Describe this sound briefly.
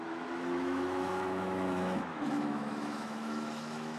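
Cars passing one after another along a road, their engines accelerating. The revs climb in several passes.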